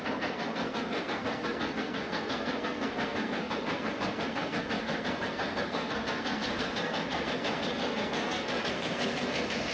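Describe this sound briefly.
Steam locomotive working a train, its exhaust chuffing in a steady rhythm over a hiss of steam, growing steadily louder as it approaches.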